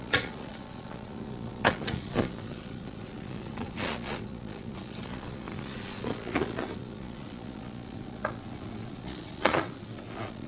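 Wooden knocks and short sliding scrapes as a flat shelf panel is slid into the grooves of slatted pine side rails, about nine knocks in all, the loudest about nine and a half seconds in. A steady low hum runs underneath.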